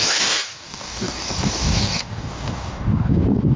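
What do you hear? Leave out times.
Firework rockets hissing in flight, a loud rushing hiss that breaks off and starts again abruptly several times, with a low rumble underneath.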